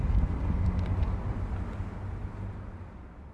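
Low rumble and hiss of outdoor background noise with wind on the microphone, fading out steadily.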